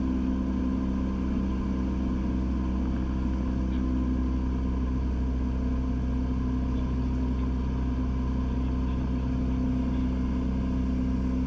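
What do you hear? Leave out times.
Single-engine piston light aircraft's engine and propeller droning steadily in cruise, heard inside the cabin.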